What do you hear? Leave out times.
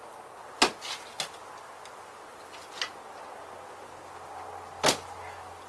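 Scattered sharp knocks and cracks of wooden wall boards and framing being handled during a beehive cutout, about seven in all, three of them loud, over a faint steady hum.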